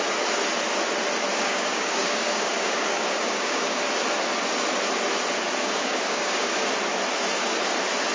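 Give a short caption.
Municipal solid waste sorting line running: a steady loud hiss of machinery with a faint constant hum in it, unchanging throughout.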